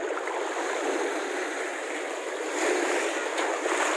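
Small Baltic Sea waves washing up onto a sandy shore: a steady rush of surf that grows louder about three seconds in.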